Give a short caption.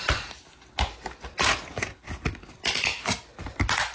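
Plastic DVD keep case being handled and opened, with the disc taken off its hub: a string of sharp plastic clicks and snaps.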